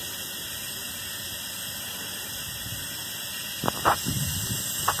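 Steady hiss of compressed air blowing up the stack of a miniature live-steam locomotive to draw its fire during steam-up. A few short metallic clicks or knocks about four and five seconds in.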